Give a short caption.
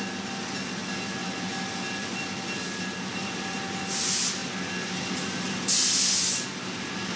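Diesel locomotive sound running steadily.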